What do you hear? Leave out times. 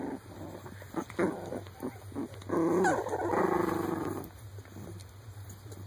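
Young Shar Pei puppies vocalizing: a few short grunts and squeaks.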